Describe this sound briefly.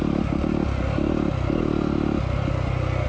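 Yamaha off-road motorcycle engine being ridden, its revs rising and falling repeatedly as the throttle is opened and closed.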